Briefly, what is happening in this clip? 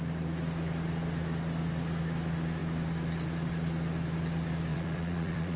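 Steady low mechanical or electrical hum.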